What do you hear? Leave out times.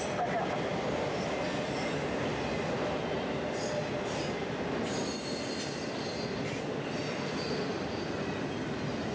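Freight train's autorack and double-stack intermodal cars rolling past: a steady, loud rumble and clatter of steel wheels on rail.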